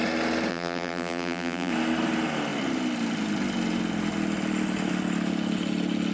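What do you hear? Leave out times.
1981 Johnson 9.9 hp two-cylinder two-stroke outboard running in a test barrel, idling steadily.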